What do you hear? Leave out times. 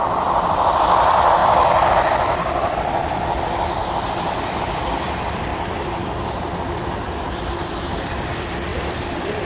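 HO scale model train running along the track.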